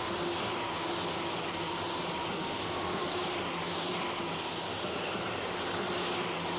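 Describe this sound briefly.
Tobu 8000 series electric multiple-unit train passing at speed: wheels on the rails and a steady motor hum under the running noise.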